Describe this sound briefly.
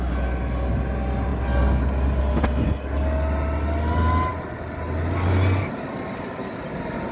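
Turbocharged diesel engine of an IMT 5136 tractor running as it drives along a dirt track, its note rising and falling with the throttle.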